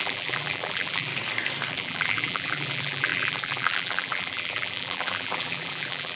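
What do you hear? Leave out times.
Rohu fish steaks shallow-frying in hot oil in a kadhai.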